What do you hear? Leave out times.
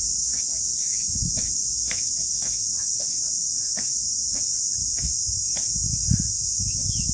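A steady, high-pitched insect chorus drones without a break, with a few soft low rumbles underneath.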